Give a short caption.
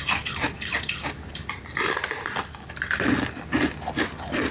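A person biting and chewing a block of frozen ice, a dense, irregular run of crisp crunches and cracks.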